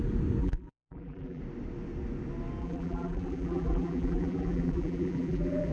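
Cabin rumble of a Boeing 787-9 jet on the ground after landing. It breaks off abruptly about a second in, then comes back quieter, with the steadier hum of the plane taxiing.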